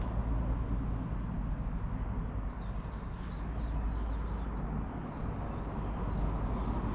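Outdoor ambience: a steady low rumble, with a few faint bird chirps about two and a half to three and a half seconds in.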